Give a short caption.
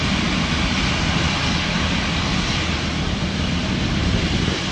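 Airbus A350's Rolls-Royce Trent XWB turbofan engines running at low taxi power: a steady jet engine noise that holds level throughout.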